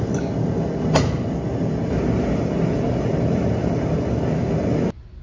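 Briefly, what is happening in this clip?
Two sharp metal-on-metal hammer blows on a steel touchmark punch, driving the mark into a red-hot bar on the anvil.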